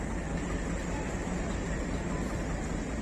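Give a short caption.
Diesel locomotive engine running steadily, a low rumble under an even noise, with no change in pitch or level.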